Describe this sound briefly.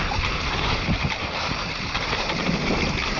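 Wind buffeting the microphone of a mountain biker's camera while riding downhill, surging and easing as speed changes. Tyre noise on the dirt trail and a few short knocks from the bike over rough ground run under it.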